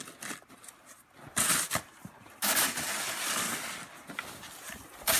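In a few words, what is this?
snow shovel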